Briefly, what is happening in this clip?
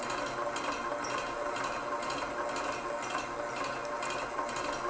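Innofood KT7600 stand mixer running steadily at speed 6, its silicone beater creaming butter and caster sugar in the bowl, with a steady motor hum over a wet churning hiss.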